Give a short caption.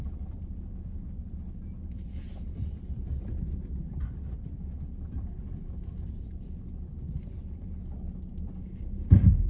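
Ford Ranger 4x4 crawling slowly over a rutted dirt track, heard from inside the cab.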